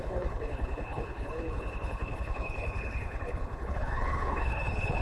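Single-cylinder KTM Duke 390 motorcycle engine idling with a steady low rumble. The engine sound grows louder a little past three and a half seconds in.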